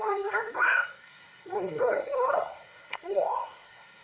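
A domestic cat meowing three times in drawn-out, wavering calls, the first long and the last short, with a single sharp click about three seconds in.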